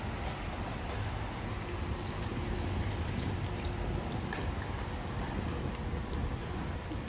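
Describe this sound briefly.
Town street ambience: a steady low rumble of road traffic with passers-by talking in the background.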